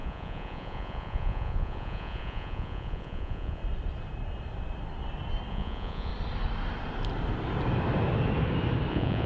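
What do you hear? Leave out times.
Regional jet's twin rear-mounted turbofan engines whining at low thrust.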